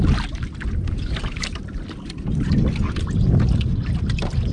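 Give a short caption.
Wind buffeting the microphone over water lapping against a small wooden outrigger canoe, with scattered small knocks and splashes as a halfbeak is pulled from the water.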